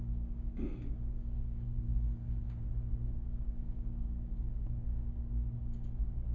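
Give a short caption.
Steady low hum of room background noise.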